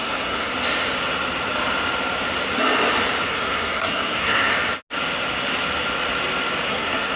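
Steady blowing hiss and hum of a heat gun running. Over it come a few short clatters of tools and plastic being handled, the loudest about two and a half seconds in. The sound drops out completely for a moment a little after halfway.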